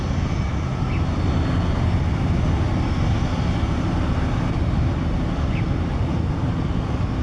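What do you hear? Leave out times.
Light single-engine propeller airplane's piston engine running, a steady low drone.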